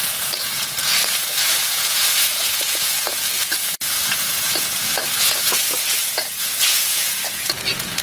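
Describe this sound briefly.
Chili paste and egg sizzling and frying in hot oil in a wok, with a steel spatula scraping and clicking against the wok as it is stirred.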